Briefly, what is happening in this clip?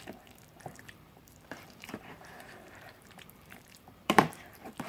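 Metal spoon stirring and mashing curry sauce and rice in a plastic ready-meal tray: soft wet squelching and scraping, with irregular clicks and taps of the spoon against the tray.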